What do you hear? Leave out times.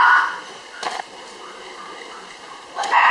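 Black toy poodle puppy barking and yipping in play as a hand tussles with it.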